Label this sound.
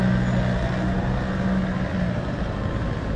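vehicle engine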